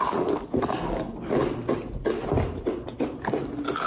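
Crunchy rolled tortilla chips (Takis) bitten and chewed, with irregular loud crunches one after another.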